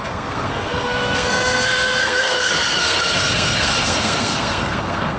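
Triton RC speedboat's motor whining at full speed, with the hiss of spray off the hull. The pitch holds steady, then sags a little and the sound eases toward the end as the boat runs past.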